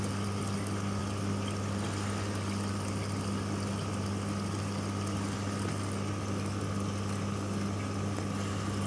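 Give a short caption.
Steady low electric hum of reef aquarium pumps, with a fainter higher whine above it.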